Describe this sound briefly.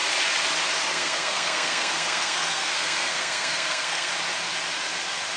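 Sauce sizzling as it is poured into a hot sauté pan of browned chicken and broccoli and stirred in.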